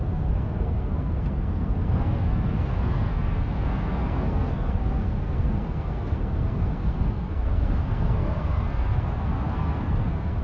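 Wind buffeting the microphone as a steady low rumble, over rain and city street traffic.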